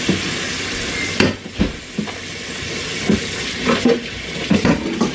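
Kitchen faucet running into the sink during hand dishwashing, with clinks and knocks of dishes and a metal pitcher against the sink; the sharpest clink comes about one and a half seconds in.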